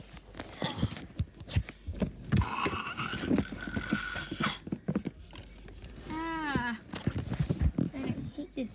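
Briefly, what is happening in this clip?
Thin paperback picture books being handled and set down on a stack, giving irregular soft knocks and paper rustles.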